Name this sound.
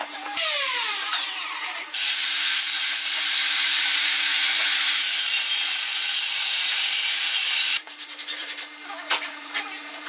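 drill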